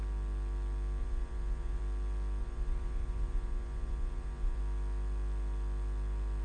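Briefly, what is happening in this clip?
Steady electrical mains hum.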